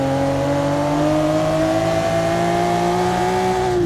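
Car engine accelerating hard, its pitch climbing steadily through one gear and then dropping at a gear change about four seconds in.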